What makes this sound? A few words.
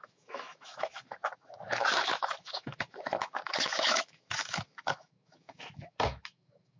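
card packaging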